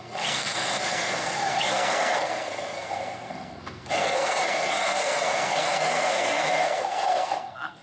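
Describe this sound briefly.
Handheld electric power drill run in bursts: its pitch rises sharply each time it spins up. After the first burst it winds down slowly, and in the last stretch it is pulsed with short squeezes of the trigger.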